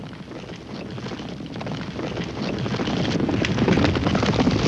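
Hoofbeats of a troop of galloping horses, a dense clatter that grows steadily louder as the riders approach.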